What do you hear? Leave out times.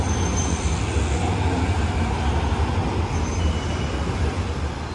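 Hiroshima Electric Railway streetcars and road traffic passing on a city street: a continuous low rumble of trams and motor vehicles.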